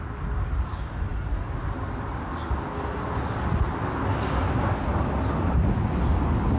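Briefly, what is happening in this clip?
Road traffic: cars passing on the street.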